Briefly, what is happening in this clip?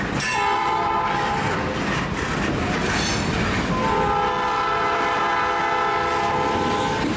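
EMD GP38-2 diesel locomotives rumbling past at the head of a freight train, with high wheel squeal from the rails.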